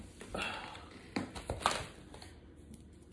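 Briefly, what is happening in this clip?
A few sharp knocks and clicks from things being handled.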